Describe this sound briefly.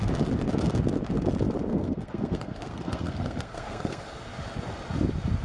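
TNT Galactic Revolt firework fountain burning: a steady rushing hiss of sparks with dense crackling.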